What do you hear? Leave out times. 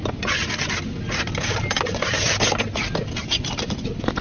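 Hand trowel scraping concrete mix and tapping against a precast baluster mould as the concrete is packed and smoothed: many short clicks and taps.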